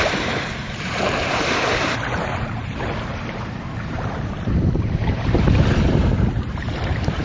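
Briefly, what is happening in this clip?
Wind buffeting the microphone over small waves lapping on a sandy shore, rising and falling in gusts.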